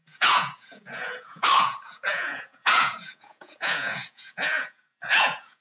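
A pug barks repeatedly in frustration, with four loud sharp barks roughly one to two seconds apart and softer barks and grumbles between them. He is protesting because another dog is lying beside his ball.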